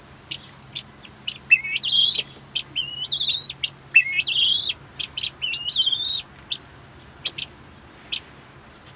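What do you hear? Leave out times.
Helmeted guinea fowl chattering: a steady run of short, sharp chirps, broken several times by bursts of louder rising squeaky calls.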